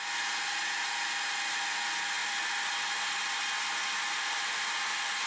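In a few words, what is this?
metal lathe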